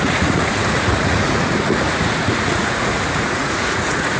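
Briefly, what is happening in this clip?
Steady wash of sea surf on a rocky shore, with wind buffeting the microphone.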